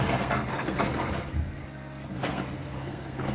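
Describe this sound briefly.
Caterpillar 305.5E2 mini excavator's diesel engine running steadily while the hydraulics work the boom, bucket and blade. Repeated clanks and knocks come as the machine props itself up on its bucket and blade, tilts on its tracks and sets back down.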